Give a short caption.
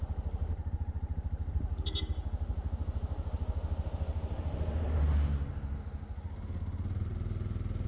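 Auto rickshaw (tuk-tuk) engine running steadily, a fast low putter throughout.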